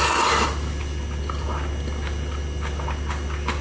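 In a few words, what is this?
eating noodles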